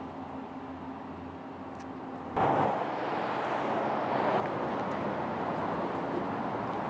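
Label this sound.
traffic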